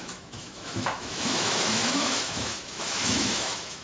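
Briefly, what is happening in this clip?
Cardboard packaging and plastic wrapping rustling and scraping as an upright vacuum cleaner is worked out of its shipping box.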